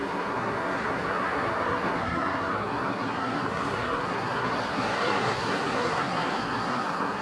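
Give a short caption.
Road traffic.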